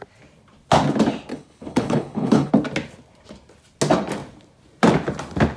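Hollow plastic knocks and thunks from the body of a plastic ride-on toy Jeep as its seat is handled and lifted off the battery compartment: a run of separate impacts with short rattles, the first about a second in.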